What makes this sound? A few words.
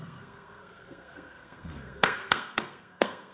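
hand slap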